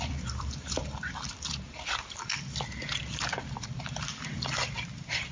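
Hands kneading soft dough, freshly worked with a little cooking oil, in a bowl: irregular sticky squelches and smacks, with one sharper click near the end.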